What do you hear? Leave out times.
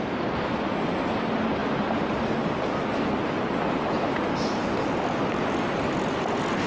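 Steady outdoor background noise with no clear single source, broken by a few faint clicks.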